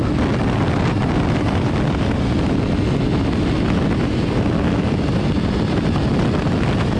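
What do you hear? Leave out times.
Heavy wind rush on the microphone over the steady drone of a BMW S1000RR's inline-four engine, holding constant revs while cruising at about 210–220 km/h.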